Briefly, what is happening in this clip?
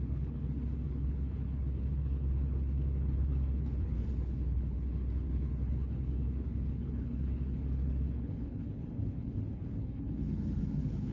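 Scania Irizar Intercentury bus running through town, heard from inside the passenger cabin: a steady low engine and drivetrain drone that eases off and builds again with speed. A few brief hisses cut in now and then.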